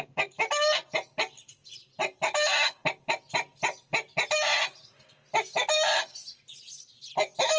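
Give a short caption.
Chickens calling over and over.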